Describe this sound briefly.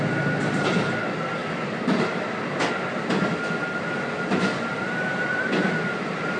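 KiHa 185 diesel railcar running along the track: its engine drones low beneath irregular sharp clicks of the wheels over rail joints and a thin steady whine.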